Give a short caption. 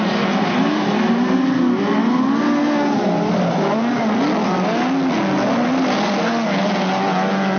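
Several speedcars (midget racing cars) racing together on a dirt oval, their engines revving continuously. The overlapping engine notes rise and fall throughout.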